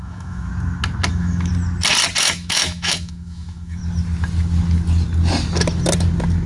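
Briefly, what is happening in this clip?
A DeWalt cordless drill-driver run in short trigger bursts.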